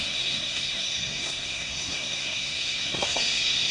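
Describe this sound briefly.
Forest insects buzzing in a steady, high-pitched chorus, with people's voices faint underneath.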